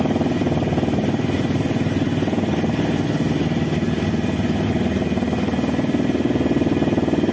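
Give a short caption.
Airbus H130 helicopter's main rotor and turboshaft engine heard from inside the cabin during the landing approach.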